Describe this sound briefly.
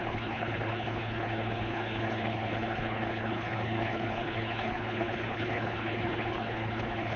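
Goggomobil's two-cylinder two-stroke engine droning steadily at cruising speed, with tyre and wind noise, heard from inside the small car's cabin.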